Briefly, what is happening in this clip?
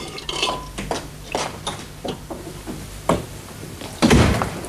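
Dishes and a pot clinking and knocking while soup is poured out.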